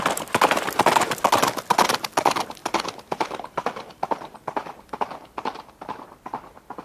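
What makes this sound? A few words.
horse hooves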